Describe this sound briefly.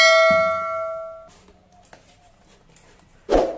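A cardboard parcel is set down and handled on a granite countertop.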